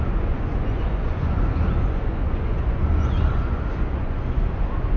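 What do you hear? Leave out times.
Steady city traffic noise, with small birds chirping in short calls again and again over it.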